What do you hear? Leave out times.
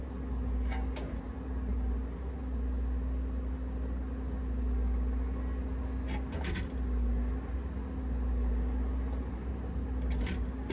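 Earth-moving machine's engine running steadily, a low rumble with a constant hum. Sharp clanks and knocks come now and then, about a dozen in all, some in quick pairs.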